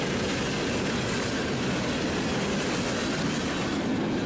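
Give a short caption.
Freight train cars rolling past at trackside: a steady rumble of steel wheels on rail.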